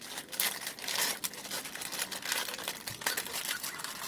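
Plastic wrapper of a squab-feeding syringe being torn open and crinkled by hand: a run of irregular crackles and rustles.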